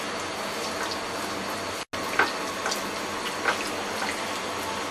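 Bare hands mashing soft fried brinjal (eggplant) flesh, giving a few faint wet squelches over a steady background hiss.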